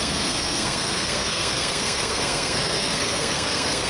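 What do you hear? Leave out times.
Heavy monsoon rain pouring steadily onto paving and a waterlogged road, making a dense, even hiss.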